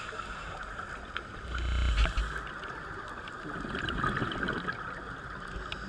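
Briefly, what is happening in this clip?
Underwater sound heard through a camera housing.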